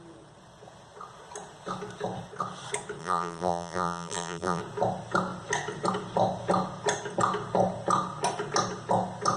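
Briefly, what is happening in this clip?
Donkey's hooves clip-clopping at a walk.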